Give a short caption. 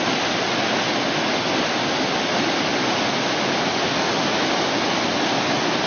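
The Krimml Waterfalls, heavy white water falling and crashing into a rocky pool.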